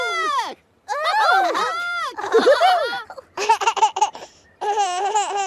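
High-pitched laughter and giggling in several short runs, including a baby's giggle in quick, choppy bursts near the end.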